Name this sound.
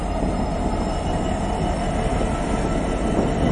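diesel locomotive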